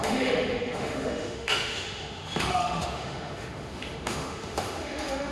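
Badminton rackets striking a shuttlecock back and forth in a rally: about five sharp hits, roughly a second apart, each ringing briefly in the hall.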